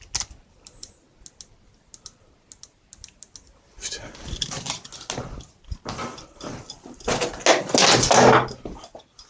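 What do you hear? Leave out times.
Footsteps crunching on loose stone rubble and gravel, slow and irregular.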